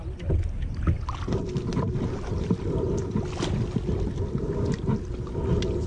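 Wind rumbling on an action camera's microphone over water sounds from kayak paddling, with scattered short splashes. A faint steady hum sets in about a second in.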